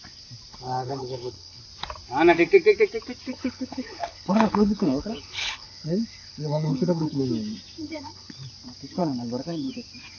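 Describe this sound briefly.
Voices talking in short bursts over a steady, high-pitched drone of insects.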